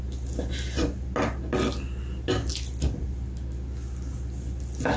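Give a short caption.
Chef's knife cutting raw chicken breast into cubes on a wooden cutting board: about ten irregular knocks of the blade meeting the board, over a steady low hum.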